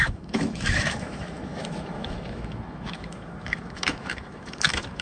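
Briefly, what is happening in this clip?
Fishing reel being cranked, with scattered sharp clicks and scrapes of tackle handling while a hooked fish is reeled in and landed.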